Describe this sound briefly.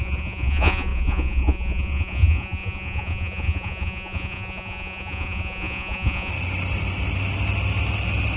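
Pickup truck towing a gooseneck trailer on a kingpin adapter while driving: steady engine and road rumble with a few sharp clicks and knocks from the truck and trailer.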